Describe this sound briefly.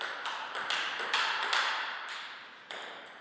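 Table tennis rally.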